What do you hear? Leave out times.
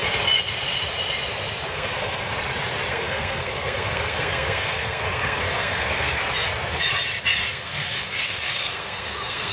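Freight train's cars rolling past close by: steady wheel rumble and clatter over the rail, with high thin wheel squeals coming and going.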